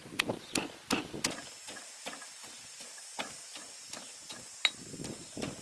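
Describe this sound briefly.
Stone pestle pounding garlic cloves, cilantro root, black peppercorns and salt in a stone mortar.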